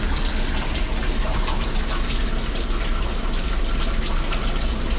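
Steady hiss of water spray from a hose jet shooting up into a conifer, with many small droplet hits as the water falls back through the branches like rain.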